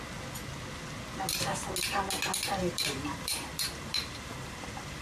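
A metal spoon scraping and tapping tomato paste off a small dish into a pot: a quick, uneven run of a dozen or so sharp clinks from about one and a half seconds in until about four seconds in. Underneath is a faint steady sizzle of vegetables and flour roux frying in the pot.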